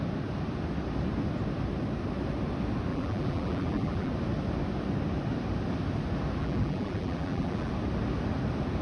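Ocean surf breaking and washing onto the beach, a steady rushing noise, with wind blowing across the microphone.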